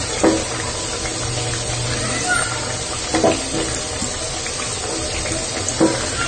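Oil sizzling steadily as thekua fry in a kadhai, with a few light knocks of a perforated frying ladle against the pan as the cakes are turned.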